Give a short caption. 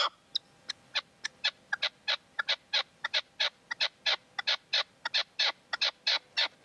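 A caged male red-legged partridge, kept as a hunting decoy, calling.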